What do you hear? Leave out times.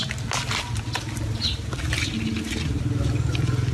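Gerbera clump being pried apart by hand in the soil: scattered crackles and clicks of roots and earth giving way.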